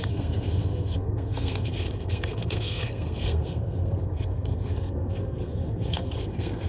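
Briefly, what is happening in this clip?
Paper rustling and sliding as photos are slipped into a paper envelope and the envelope is pushed into a paper pocket.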